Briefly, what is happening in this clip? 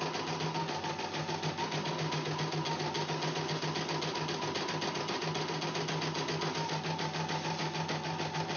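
CNY E900 computerized embroidery machine stitching a design.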